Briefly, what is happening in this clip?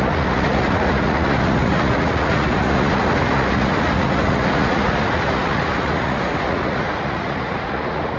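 Rushing airflow over the onboard camera of a Phoenix 2400 RC glider in flight.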